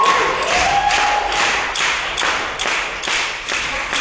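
A steady percussive beat of about two and a half strikes a second keeping time for tarantella dancing. A voice holds a note briefly near the start.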